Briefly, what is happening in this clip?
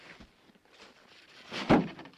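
Crunching steps in snow.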